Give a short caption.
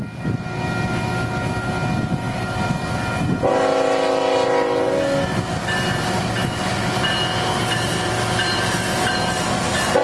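Union Pacific diesel freight locomotive sounding its multi-chime horn while passing.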